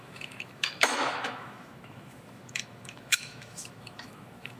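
Metal hand tools clinking and clanking during suspension work: one loud metallic clank about a second in, then a few scattered lighter clicks, over a steady low shop hum.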